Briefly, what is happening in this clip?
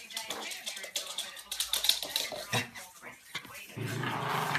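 Small pet dogs vocalising, with a television's voices in the background.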